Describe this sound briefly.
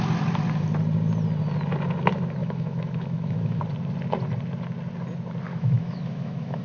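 Porsche Cayenne S's 3.6-litre twin-turbo V6 running at low revs as the SUV crawls over rough dirt, with tyre and gravel noise over much of it and a few sharp knocks from the running gear.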